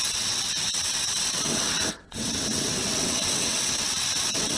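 Airbrush spraying paint: a steady hiss of compressed air that stops for a moment just after two seconds, then resumes and cuts off near the end.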